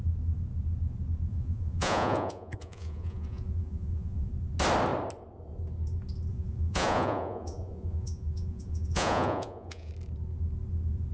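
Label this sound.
pistol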